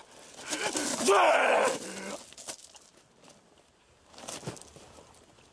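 A man's strained, wordless yell lasting about a second and a half, followed by a few short scuffling knocks a few seconds later.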